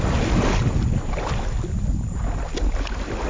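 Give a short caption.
Water sloshing and swishing in rhythm with a hunter's strides as he wades through shallow marsh water, with wind buffeting the microphone.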